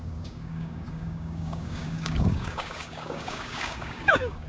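Floodwater sloshing and splashing as someone wades through it, over a steady low hum, with a heavy thump about two and a half seconds in and a short falling squeak near the end.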